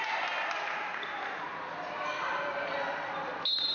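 Players and spectators shouting in an echoing sports hall as dodgeballs are thrown and bounce off the wooden floor. Near the end, a referee's whistle sounds with a steady high tone.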